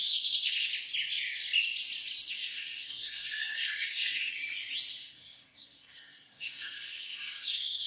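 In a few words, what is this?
birds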